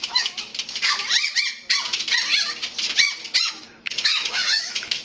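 A dog whining and yipping in high-pitched cries that rise and fall, with a rapid clicking between them.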